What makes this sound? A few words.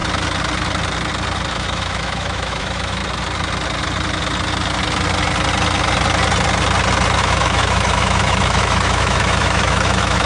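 bus engine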